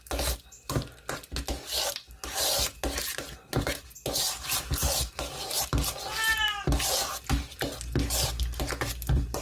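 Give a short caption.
A utensil scraping and pressing softened cream cheese against the sides of a stainless steel mixing bowl, in quick irregular strokes, as the cream cheese is creamed.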